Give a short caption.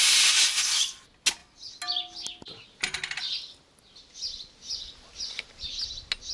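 Small birds chirping over and over.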